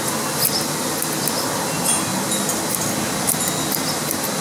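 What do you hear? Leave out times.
Grooming scissors snipping dog hair: quick, irregular clicks over a steady background hiss.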